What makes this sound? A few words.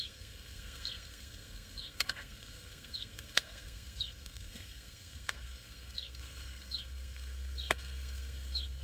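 bird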